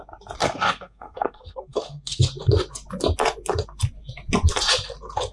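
Kitten suckling milk from a feeding bottle's nipple: irregular sucking and smacking clicks.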